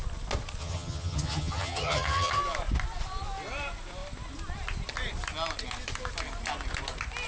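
A single sharp pop about half a second in: a baseball pitch smacking into the catcher's leather mitt. Then voices call out briefly, and a few lighter clicks follow.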